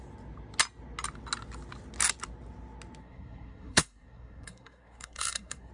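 Marksman repeater spring-piston BB pistol being worked: a run of sharp clicks and scraping snaps as the mechanism is cocked, then one loud sharp snap about four seconds in as the spring fires, followed by more clicks as it is handled again.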